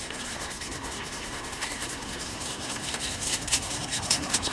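Stiff flat paintbrush scrubbing back and forth over a plastic model's painted surface, blending oil-paint weathering. It makes a rapid scratchy rubbing that gets louder and quicker about halfway through.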